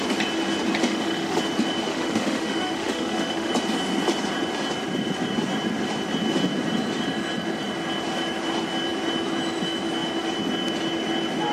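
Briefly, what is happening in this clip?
A long rake of passenger coaches runs past close by, with continuous wheel rumble, irregular clicks as the wheels cross the rail joints, and a steady whine running through it.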